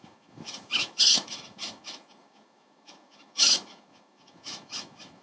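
Short dry rasping tears in a few irregular bursts, the loudest about a second in: a sparrowhawk plucking and tearing at a freshly caught great spotted woodpecker.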